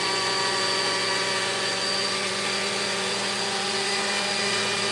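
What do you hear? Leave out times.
Countertop blender motor running at a steady speed, blending pineapple chunks with a little water into a purée.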